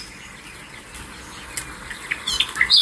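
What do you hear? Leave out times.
A songbird singing.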